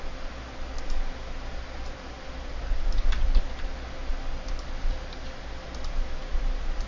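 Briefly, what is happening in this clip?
Scattered clicks of a computer mouse, some in quick pairs, over a steady low hum.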